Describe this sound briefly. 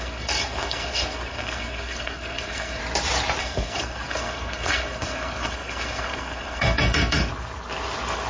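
Wooden spoon stirring and scraping chicken pieces in a stainless-steel pot over a faint frying hiss, with scattered small clicks.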